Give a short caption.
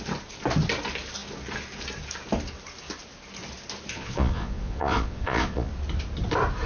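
A wooden spatula works stiff, oily bread dough in a stainless steel pot, with irregular scraping and knocks against the pot's sides.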